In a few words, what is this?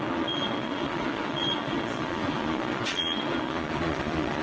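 CNC lathe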